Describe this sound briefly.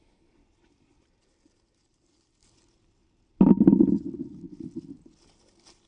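Handfuls of redcurrants dropped into a bucket, heard from inside it: several bursts of rattling.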